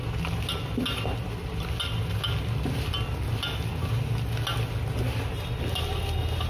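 A hand mixing and kneading rice flour with water in a stainless steel bowl: soft stirring with scattered light clicks against the steel, roughly one a second.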